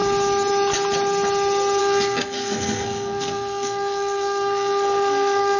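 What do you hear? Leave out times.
Automatic door-handle milling, pin-hole drilling and pin-punching machine running, with a steady high-pitched whine from its spindles. A few sharp clicks and knocks come as it works, and the sound gradually grows louder.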